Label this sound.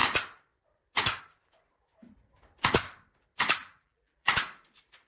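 nail gun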